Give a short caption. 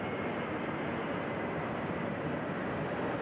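Four-engined Boeing 747 jet engines on landing approach, passing low: a steady broad noise with thin high whines that slide slowly down in pitch.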